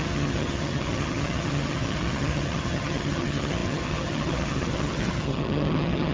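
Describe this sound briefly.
Steady rushing of a small rocky brook and its little waterfall.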